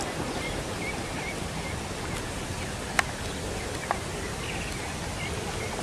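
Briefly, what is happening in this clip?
Steady rural background noise with faint bird chirps and a few sharp clicks.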